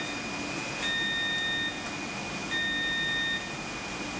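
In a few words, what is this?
alarm buzzer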